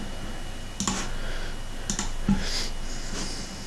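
A few separate, quiet computer mouse clicks as chart drawing tools are selected and a line is placed, over faint room hiss.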